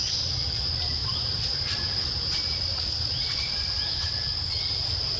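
Tropical forest insects droning on one steady high note, with brief faint chirps and clicks over a low rumble.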